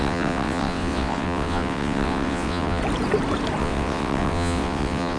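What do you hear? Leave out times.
Flowing river water: a steady rush with many small, quick splashing ticks over it.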